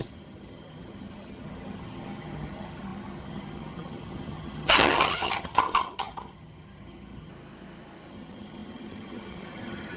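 A short, sharp burst of noise about four and a half seconds in as a homemade dart gun's shot hits a pyramid of paper cups, followed by a quick clatter of light paper cups knocking together and tumbling onto the table. A steady low hum and a faint high pulsing chirp run underneath.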